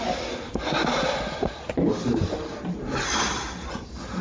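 A man drinking malt liquor from a glass bottle: scattered short gulping clicks and noisy breaths through the nose, with a longer breathy exhale about three seconds in.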